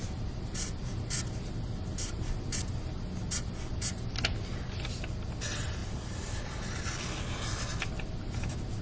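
Felt-tip marker scratching on paper in many short, quick strokes, about two a second, as teeth are inked in, over a faint low room hum.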